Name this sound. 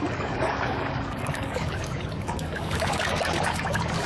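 lake waves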